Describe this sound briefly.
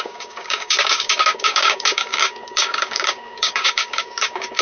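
Workshop handling sounds: clicks and knocks of wooden pieces and trigger bar clamps being ratcheted tight.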